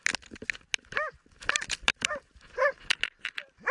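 Hunting dog giving several short, sharp barks at irregular intervals, mixed with quick clicks and scrapes of brush and twigs against the dog-worn camera.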